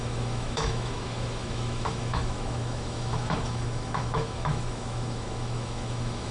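About seven light, sharp clicks and taps at irregular intervals from a frying pan where a soy-sugar seasoning sauce is being reduced, over a steady low hum.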